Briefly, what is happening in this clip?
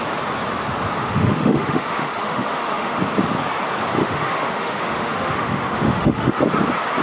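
Common guillemots calling at a crowded cliff-ledge colony over a steady background of noise.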